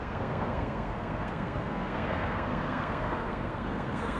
Donegall Square N, Belfast, UK - Belfast City Hall
Recording of more locals and visitors passing at the junction that intertwines city centre, daily shopping, and commuters. There is a lot more chatter in the nearby area as people are heading home due to the new Lockdown 2 in Belfast beginning.
Northern Ireland, United Kingdom, 16 October 2020